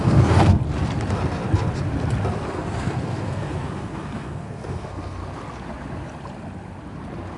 Sound of Eigg - The Sound of Eigg: Sailing (Part 2)
Recorded with a stereo pair of DPA 4060s and a Sound Devices MixPre-3
UK, 2 July 2019